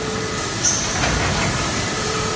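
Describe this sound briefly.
Automatic plastic-film winder running.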